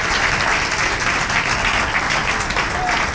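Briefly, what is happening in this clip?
Audience of a hundred or so diners applauding.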